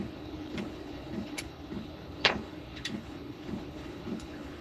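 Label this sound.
handling noise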